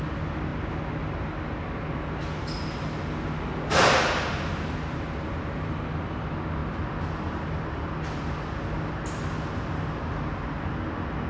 Fitjar, Norwegen - Storholmen, ferry departure
Inside the ferry from Storholmen to Hahljem after the start. A short announcement floowed by the engine sound and followed by a another norwegian annnouncement. Then car alarm signs initiated by the shaking of the boat.
international sound scapes - topographic field recordings and social ambiences